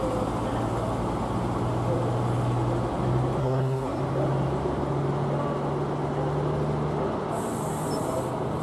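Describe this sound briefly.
An Intercity 125 high speed train's Class 43 diesel power car running past at close range, its engine hum over the rumble of the train on the track.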